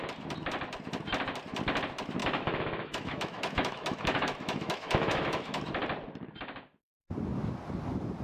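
Rapid automatic gunfire, long strings of shots several a second, fading out about six and a half seconds in. After a brief silence there is steady outdoor background noise.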